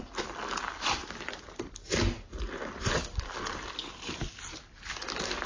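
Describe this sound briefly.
Hands squeezing, folding and stretching a large mass of glossy slime mixed with clay, giving irregular sticky crackles and snaps.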